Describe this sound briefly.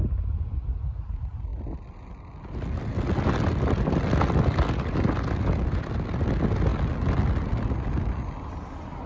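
Road and wind noise of a car driving at speed, heard from inside the cabin: a loud, steady rush with a heavy low rumble.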